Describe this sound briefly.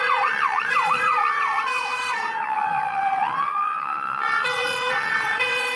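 Emergency sirens of fire brigade vehicles responding to a call, cycling between a slow rising-and-falling wail and a fast yelp.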